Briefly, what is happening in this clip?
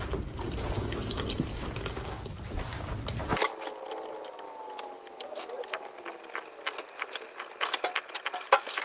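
recolte fully automatic drip coffee maker at work: faint crackling and ticking.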